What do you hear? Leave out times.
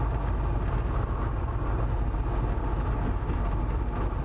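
Yak-50's nine-cylinder Vedeneyev M-14P radial engine running at low power, heard inside the cockpit with wind noise, during the rollout on the runway; the sound slowly fades as the aircraft slows.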